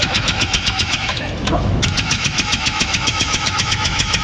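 Rapid hammer blows on a BMW steering knuckle, about eight sharp metal knocks a second, driving the knuckle off the strut. There is a brief lull about one and a half seconds in.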